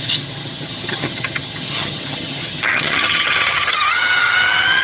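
Ingersoll Rand 1-inch cordless impact wrench on a truck lug nut: about two and a half seconds in it hammers rapidly for about a second, then runs free with a steady whine as the nut spins off, the whine dropping and cutting off near the end.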